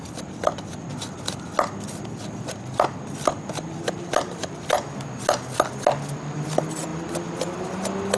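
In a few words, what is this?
machete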